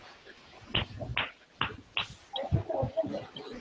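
Four sharp clicks of a stylus tapping on a writing tablet, evenly spaced about 0.4 s apart, then faint low sounds.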